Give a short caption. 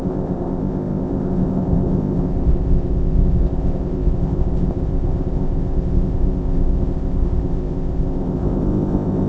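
Cabin sound of an Airbus A319-112's CFM56 turbofan engines, heard from a window seat by the wing.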